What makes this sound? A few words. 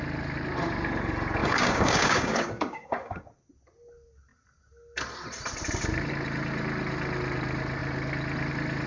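tractor engine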